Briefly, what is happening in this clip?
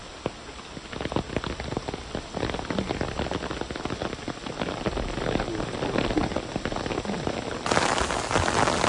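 Steady rain falling on wet paving.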